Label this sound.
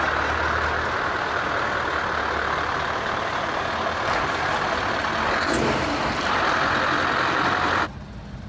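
truck engine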